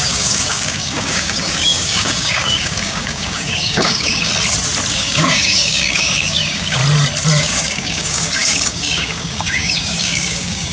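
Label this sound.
outdoor ambience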